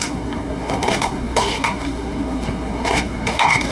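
A metal spoon scraping the last of the sweetened condensed milk out of a tin can into a glass bowl: a scattered series of light clinks and scrapes of metal on the can.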